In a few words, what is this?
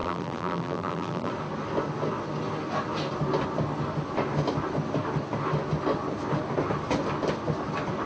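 stand mixer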